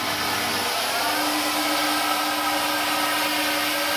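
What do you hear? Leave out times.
Plasma cutting torch on a rotary CNC tube cutter: the air comes on with a hiss.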